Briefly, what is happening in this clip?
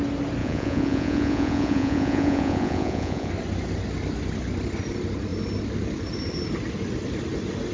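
Road traffic noise heard while moving along a street: a steady low rumble.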